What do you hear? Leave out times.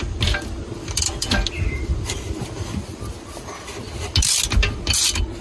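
Ratchet wrench clicking in several short spells, with small metal-on-metal knocks, as bolts are undone on a partly stripped Sea-Doo 951 two-stroke engine.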